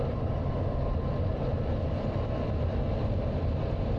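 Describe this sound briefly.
Volvo B9TL double-decker bus's six-cylinder diesel running at a steady cruise, a heavy low drone heard from inside the cabin.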